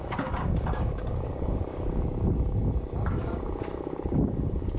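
A steady motorised machine running with a fast, even pulse, and a few sharp metal knocks and clanks over it.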